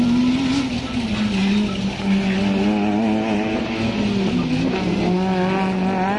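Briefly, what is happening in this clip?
Car engine held at high revs while the tyres squeal in a wavering tone through the bale chicane.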